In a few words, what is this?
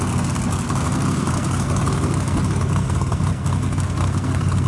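car engine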